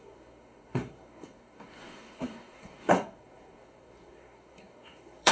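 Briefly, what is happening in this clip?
Light wooden knocks and taps as small pieces of wood are handled and set down on a wooden table saw sled, about five separate knocks.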